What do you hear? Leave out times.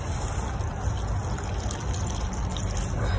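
Rainwater sprinkling from a plastic watering can's rose onto mulched soil and dry leaves, a steady soft splashing.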